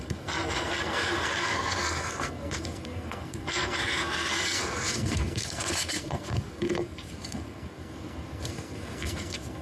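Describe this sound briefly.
A scratch-off lottery ticket being scratched.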